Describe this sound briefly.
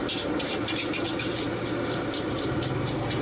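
Steady roar of a street-stall wok burner.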